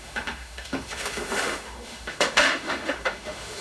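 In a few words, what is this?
wooden toy pieces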